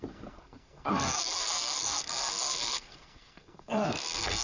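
A person's heavy, strained breathing from the effort of reeling up a fish from deep water. There are two long exhales, one about a second in and one near the end, each starting with a low groan that falls in pitch, with short quieter gaps between them.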